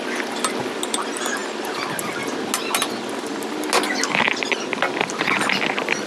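Metal spoon clinking against a ceramic cereal bowl and the bowl being handled, a few sharp knocks among small clicks, the loudest knock about three and a half seconds in.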